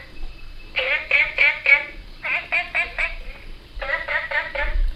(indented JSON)
{
  "title": "TaoMi 綠屋民宿, Nantou County - Frogs sound",
  "date": "2015-04-28 23:32:00",
  "description": "Frogs sound, walking around at the Hostel",
  "latitude": "23.94",
  "longitude": "120.92",
  "altitude": "503",
  "timezone": "Asia/Taipei"
}